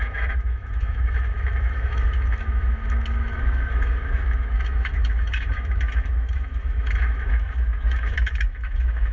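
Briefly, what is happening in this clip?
BMW 318i E30 rally car's four-cylinder engine, heard from inside the cabin.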